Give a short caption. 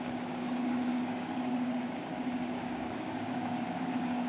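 Fire engine's diesel engine running with a steady hum, growing louder as the truck pulls out.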